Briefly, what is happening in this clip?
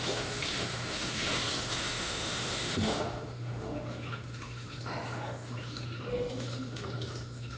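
Kitchen tap running into a sink while a raw pork leg is washed under it.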